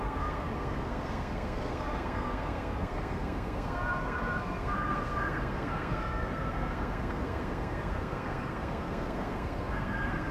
wind in cathedral tower, Torun Poland
wind in the cathedral tower
7 April 2011, 14:36